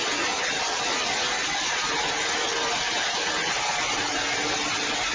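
Band sawmill running and cutting a large hardwood log: a steady hissing saw noise with a faint hum that comes and goes underneath.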